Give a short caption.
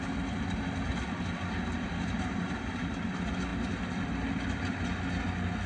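Yanmar 82 rice combine harvester's diesel engine running steadily.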